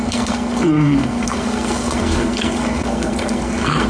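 Wet chewing and lip-smacking with soft clicks as people eat boiled shrimp, peeling them by hand, over a faint steady hum. A brief murmured voice sound about a second in.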